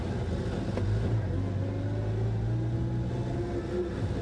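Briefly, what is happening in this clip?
Austin Seven's small four-cylinder side-valve engine running, heard from on board, its note rising and falling several times as the car is driven.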